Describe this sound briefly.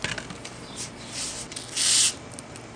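Handling noises of sandpaper being readied on a sanding block: light clicks and rustles.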